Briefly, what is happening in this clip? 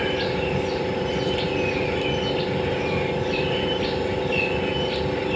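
Small birds chirping in short, scattered calls, over a faint steady hum.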